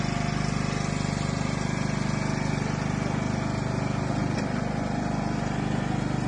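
John Deere riding lawn tractor's engine running steadily as the tractor drives along, an even hum at constant level.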